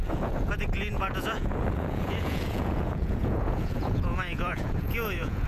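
Wind buffeting the microphone of a camera on a moving bicycle, a loud, steady low rumble, with brief bits of a voice about a second in and again near the end.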